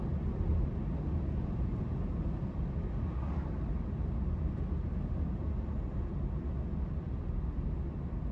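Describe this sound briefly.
Steady low rumble of a moving car's tyres and engine heard from inside the cabin, with a few oncoming cars briefly passing by.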